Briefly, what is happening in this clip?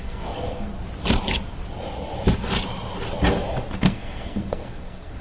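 Bread dough being kneaded by hand on a tabletop: faint soft squishing and pressing, with a few light irregular knocks against the table.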